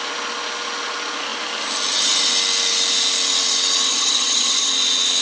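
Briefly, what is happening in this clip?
Small tile saw's diamond wheel spinning with a steady motor hum, grinding the carbide teeth of a table saw blade to sharpen them.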